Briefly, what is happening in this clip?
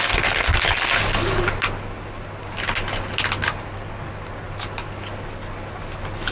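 Plastic wrapper of a chocolate monaka ice cream sandwich crinkling as it is unwrapped by hand.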